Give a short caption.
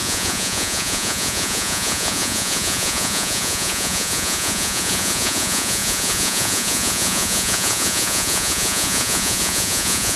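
A 10-metre, 75 mm flexible spiral auger conveyor running under its electric motor, moving barley through the tube and out of the spout: a steady hissing rush.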